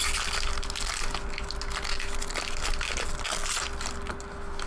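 Foil wrapper of a 2013 Bowman Jumbo baseball card pack crinkling and crackling irregularly as it is torn open by hand.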